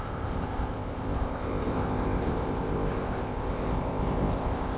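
Motorcycle riding at highway speed: the engine's steady drone under a rush of wind and road noise, with heavy lorry traffic around it.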